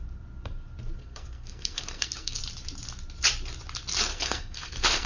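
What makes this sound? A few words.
card wrapper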